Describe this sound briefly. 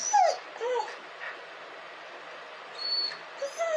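Dog whimpering: short, high-pitched whines, each rising and falling.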